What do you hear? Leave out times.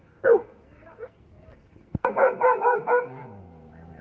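A dog barking.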